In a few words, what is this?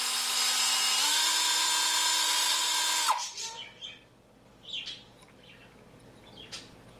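drill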